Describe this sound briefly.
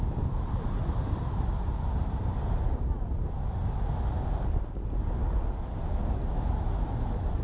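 Wind rushing over a wrist-mounted camera's microphone during a tandem parachute descent under an open canopy.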